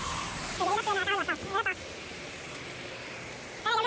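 Road traffic on a bridge: the tyre hiss of a vehicle going by fades out within the first second, leaving a steady lower hiss of traffic and wind. A man's voice talks briefly in between.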